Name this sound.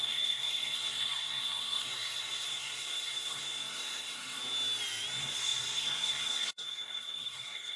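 angle grinder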